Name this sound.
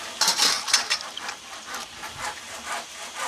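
knife chopping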